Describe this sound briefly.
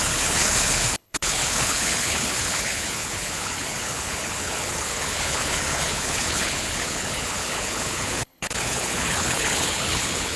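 Steady rushing noise of rain and vehicles driving through floodwater on a waterlogged road, broken by three brief silent gaps where the footage cuts.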